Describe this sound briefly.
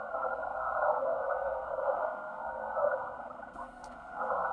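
Film soundtrack squeezed into a narrow midrange band, so it sounds thin and muffled, carrying sounds that slide up and down in pitch, including growling and frantic voices.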